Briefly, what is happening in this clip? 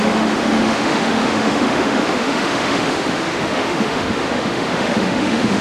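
Powerboats running fast through choppy inlet water: a steady hiss of spray and wake over a low engine drone, with wind on the microphone.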